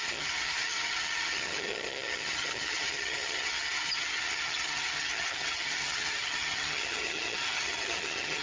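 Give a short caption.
Small benchtop metal lathe running with a steady motor and gear hum while a cutting tool is fed into the spinning metal, giving irregular scraping bursts of cutting.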